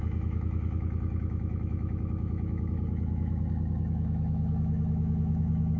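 2020 Chevrolet Silverado 1500's engine idling steadily on a cold start, heard through its aftermarket Karnage Performance exhaust as an even, low rumble.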